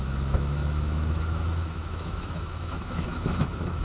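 Rover Mini's four-cylinder engine running under way, heard from inside the small cabin as a low steady drone with road noise, its note a little stronger in the first second and a half. A few faint knocks come through, about half a second in and again near the end.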